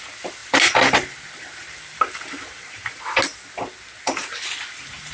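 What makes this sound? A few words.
ladle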